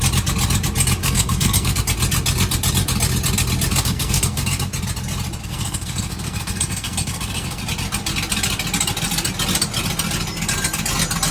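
A 550 hp LS3 V8 in a custom 1940 Ford pickup idling steadily, with a deep exhaust note heard close to the tailpipe.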